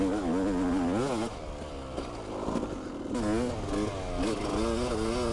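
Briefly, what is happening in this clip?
A 2020 Yamaha YZ250's single-cylinder two-stroke engine being ridden along a dirt trail, its revs climbing and dropping over and over as the rider works the throttle and gears.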